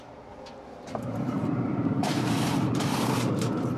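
A low rumble lasting about three seconds, with brief metallic handling noises over it as a foil-covered aluminium pan is put back into a pellet grill.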